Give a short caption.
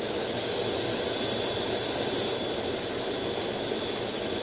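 F/A-18F Super Hornet's twin jet engines running steadily, heard from the cockpit as an even rush of noise with a high, steady whine over it.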